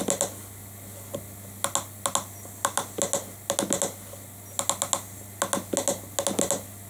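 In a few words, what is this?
scan tool buttons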